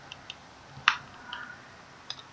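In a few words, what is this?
computer mouse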